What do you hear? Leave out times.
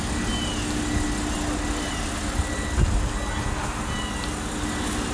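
Steady low mechanical rumble with a thin constant hum over it. A few faint, short high chirps come now and then.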